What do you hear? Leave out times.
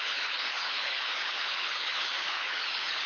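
A large flock of blackbirds calling together in the trees: a dense, steady din of many overlapping chirps.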